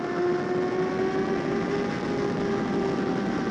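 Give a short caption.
Suzuki GSX-R1000 inline-four engine running while the bike is ridden.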